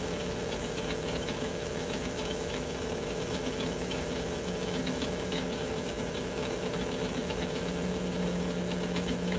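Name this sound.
metal lathe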